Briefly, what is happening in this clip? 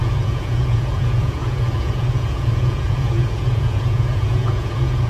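A steady, loud machine hum, low in pitch, like a small motor running continuously.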